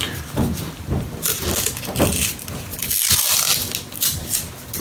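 Handling noises from a masking-taped pine block and a roll of masking tape: scattered light knocks and taps, with a brief scraping rustle of tape and wood about three seconds in.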